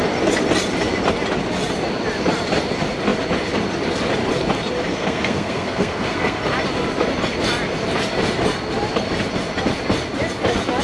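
Railroad passenger cars rolling steadily along the track, the wheels clicking and clacking over the rails beneath a constant rumble.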